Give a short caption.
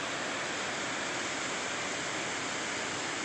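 Fast, muddy water rushing over a concrete weir and down a walled channel: a loud, steady rush of churning water.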